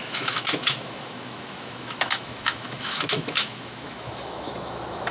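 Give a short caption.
12-gauge shotshells being pushed one by one into the twin magazine tubes of a Kel-Tec KSG pump shotgun.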